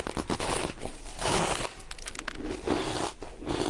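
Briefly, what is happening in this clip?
Close-miked biting and chewing of powdery ice: many irregular crunches, one after another.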